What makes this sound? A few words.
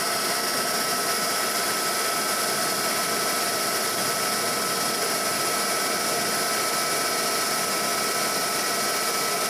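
milling machine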